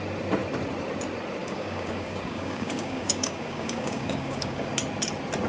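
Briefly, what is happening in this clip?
Scattered sharp metal clicks and clinks as a pipe wrench grips and works the pitman arm nut of a Hino truck steering gearbox.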